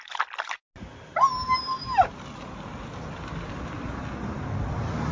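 French bulldog puppy giving one high whine just under a second long, level in pitch with a rising start and a falling end, over steady traffic noise from the road.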